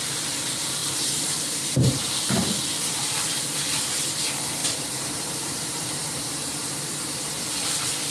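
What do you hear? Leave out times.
Kitchen sink faucet running a steady stream of cold water into the sink to fill a bowl of leafy greens for soaking.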